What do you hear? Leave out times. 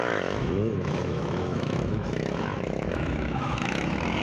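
Several motorcycle engines revving up and down as riders pull wheelies past, with the pitch rising and falling repeatedly.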